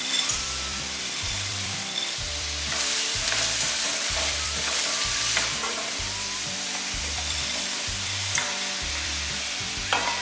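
Frozen peas sizzling in hot oil and onion in a stainless steel pan as they are poured in and stirred with a wooden spoon, with a few light spoon clicks against the pan. The sizzle swells for a few seconds from about two and a half seconds in.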